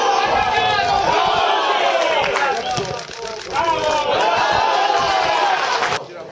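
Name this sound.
shouting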